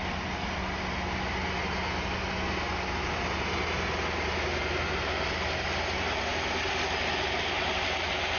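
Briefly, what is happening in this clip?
Heavy truck engine running steadily.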